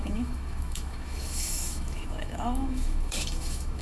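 Eating sounds: a metal spoon clinking and scraping on a brass plate and rice being squished as it is mixed by hand, with one sharp clink about three seconds in.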